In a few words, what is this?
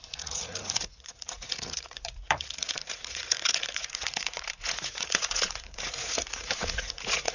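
plastic bag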